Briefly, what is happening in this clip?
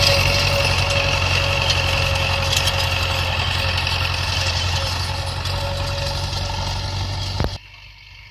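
Tractor diesel engine running steadily while pulling a seed drill during sowing, slowly fading as it moves away.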